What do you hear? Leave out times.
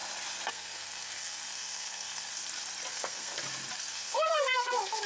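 Sliced onions frying in oil and ghee in an aluminium pot, a faint steady sizzle as they are stirred with a wooden spoon, with a light tap or two.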